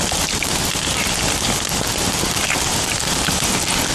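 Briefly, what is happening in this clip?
Wood fire crackling softly, with irregular sharp pops over a faint hiss.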